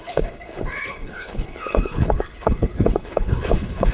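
Running footsteps on ground covered in fallen leaves, about three strides a second, with shouts from people nearby in the middle.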